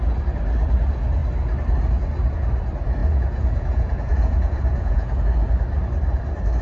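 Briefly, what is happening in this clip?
Two Norfolk Southern GE ES44AC diesel-electric locomotives leading a freight train, their engines running with a steady low rumble.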